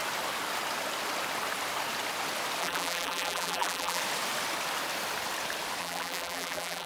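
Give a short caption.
Shallow mountain stream flowing over rocks and pebbles: a steady rush of running water.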